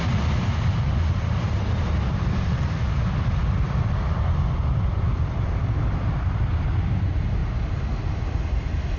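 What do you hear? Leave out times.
Boeing 737-800's CFM56-7B jet engines running during departure.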